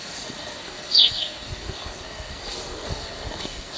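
A large dog flopping down and rolling in grass: faint rustling and a few soft thumps, with one brief high, falling squeak about a second in.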